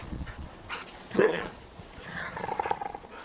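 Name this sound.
dog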